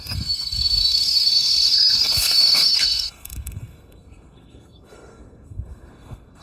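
A run on a carp rod: a high, steady buzz for about three seconds as a fish takes the luncheon-meat bait and pulls line, cutting off abruptly. Faint knocks and rustles follow.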